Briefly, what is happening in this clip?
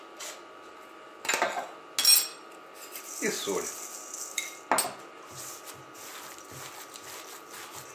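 Metal spice shakers handled over a stainless steel bowl and set down on a stone countertop: several sharp metallic clinks and knocks.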